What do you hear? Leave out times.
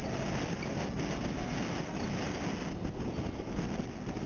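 Wind buffeting the camera's microphone: a loud, rough, uneven low rumble.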